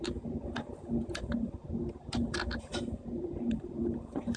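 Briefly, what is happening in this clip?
Irregular clicks and taps of handling, from fingers on a clear plastic Raspberry Pi case and the phone held against it.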